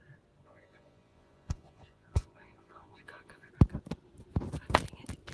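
Handling noise from a handheld camera: sharp clicks about one and a half, two and a half and four seconds in, then a burst of knocks and rubbing near the end as the device is moved.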